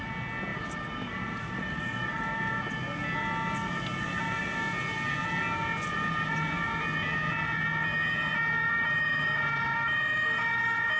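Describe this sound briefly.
French two-tone police siren ("deux tons") sounding continuously, alternating between two notes.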